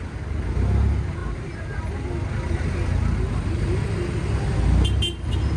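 Jeepney engines rumbling in heavy street traffic at close range, swelling about a second in and again near the end. A short, high horn toot sounds about five seconds in.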